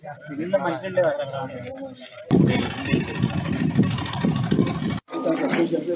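Several men's voices talking over one another in the background, in short cuts of outdoor field audio. A steady high hiss runs under the voices for the first two and a half seconds, then the audio cuts to a louder jumble of voices, with a brief dropout about five seconds in.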